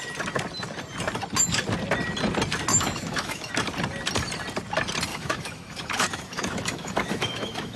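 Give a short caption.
Many irregular, overlapping knocks and clicks mixed with short metallic pings, dense throughout.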